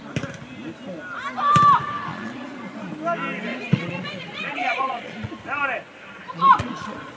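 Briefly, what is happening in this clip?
Voices shouting calls across a football pitch during play, with several scattered thuds of the football being kicked.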